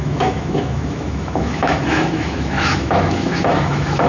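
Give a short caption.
Wooden spatula scraping and knocking against the inside of a kadai as thick masala paste is stirred.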